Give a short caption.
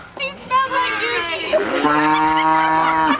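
A calf mooing several times in long, level calls.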